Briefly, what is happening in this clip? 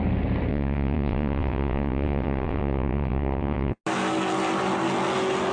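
Drag race car engines at full throttle, in clips cut together.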